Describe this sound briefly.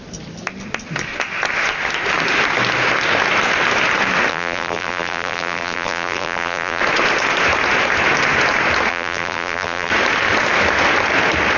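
Audience applauding.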